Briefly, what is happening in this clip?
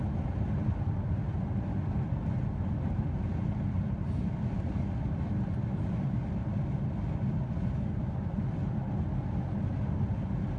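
A car driving at highway speed, heard from inside the cabin: a steady, unchanging low rumble of road and engine noise.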